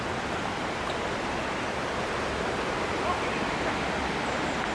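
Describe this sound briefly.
Steady rushing outdoor noise, even and unbroken.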